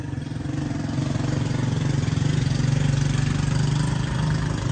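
An engine running at a steady low pitch, growing louder over the first three seconds and easing off a little near the end.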